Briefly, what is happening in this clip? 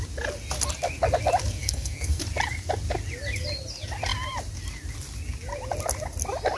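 Ground game birds (spurfowl and francolins) pecking seed out of a plastic bottle feeder: a light, irregular tapping patter.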